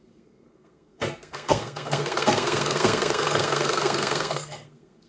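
Sewing machine stitching a seam through nighty fabric, giving it a second, double line of stitching. It starts with a couple of knocks about a second in, runs steadily for about three seconds, then stops.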